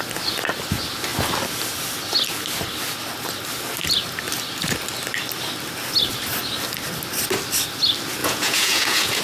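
Three-and-a-half-week-old Rottweiler puppies giving brief high squeaks every second or two, with small clicks and rustles as they mouth and nuzzle a hand.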